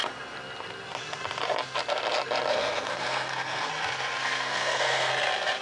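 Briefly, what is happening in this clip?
Hobby knife blade drawn through paper-faced foam board: a continuous scratchy scraping, with a few sharp clicks.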